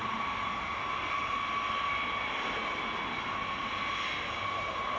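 Boeing B-52H Stratofortress's eight TF33 turbofan engines running at low taxi power on the ground: a steady high whine over an even jet rush.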